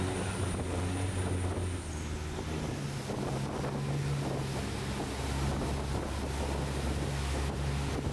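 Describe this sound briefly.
Motorboat engine running at speed with water rushing past and wind buffeting the microphone.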